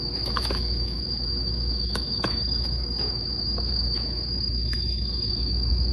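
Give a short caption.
Crickets chirring: a steady, unbroken high-pitched trill over a low hum.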